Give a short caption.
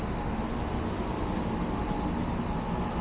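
City street traffic: a motor vehicle's engine running nearby as a steady low rumble that grows slowly louder.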